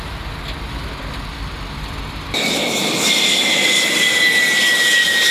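Low rumble of a military truck convoy driving. About two and a half seconds in it gives way to military jet engines whining, with two high steady tones that drift slightly lower. The whine cuts off suddenly near the end.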